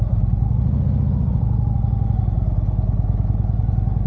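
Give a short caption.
Harley-Davidson air-cooled V-twin motorcycle engine running steadily, with a low, rapid pulsing exhaust note.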